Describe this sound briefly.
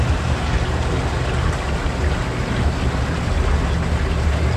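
Steady rushing of water flowing in a koi pond, with a low rumble underneath.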